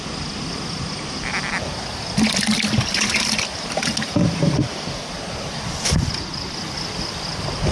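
A small catfish splashing in a bucket of water for about a second, roughly two seconds in, followed by a few sharp knocks and one more a little later as gear is handled.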